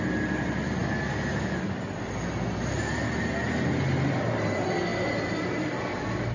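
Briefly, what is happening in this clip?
Heavy log truck's diesel engine working as it pulls a loaded log trailer along a muddy track, the engine note rising and falling, with wavering high-pitched metallic squeals from the rig.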